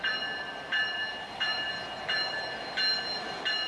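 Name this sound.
crossing bell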